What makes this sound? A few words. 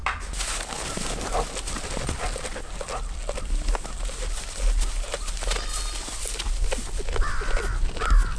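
animal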